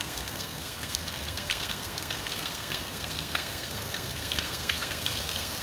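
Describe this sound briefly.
Batter-coated chicken drumsticks frying in hot oil in a wok: a steady sizzle with many small crackles.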